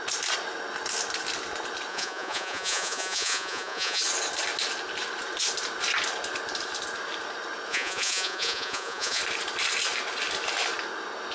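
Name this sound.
foil wrapper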